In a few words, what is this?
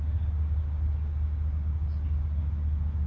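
air rifle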